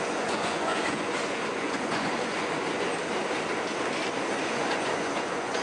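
R68 subway car running at speed, heard from inside the car: a steady, loud rumble and rush of wheels on rail, with faint irregular clicks of the wheels over rail joints.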